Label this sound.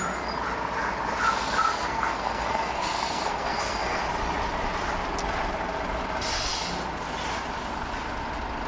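truck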